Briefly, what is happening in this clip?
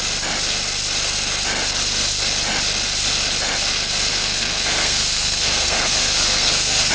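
Oxyacetylene torch flame hissing steadily during braze welding of a copper pipe joint with brass filler rod, growing slowly louder.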